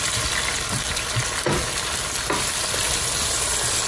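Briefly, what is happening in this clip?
Sliced onions, peppers and tomato sizzling in oil in a nonstick sauté pan on high heat while a wooden spoon stirs them.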